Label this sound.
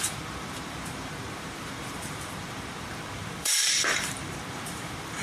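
ratchet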